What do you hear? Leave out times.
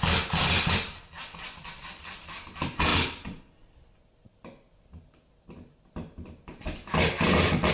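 Cordless power driver running screws through a ceiling fan's metal mounting bracket into the electrical box, in three spells.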